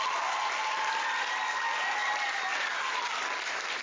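Audience applauding loudly, with a long high-pitched cry held over the clapping.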